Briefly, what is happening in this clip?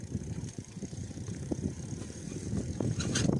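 Mountain bike rolling fast over bumpy grass, with an irregular rumble and rattling knocks from the frame and handlebar.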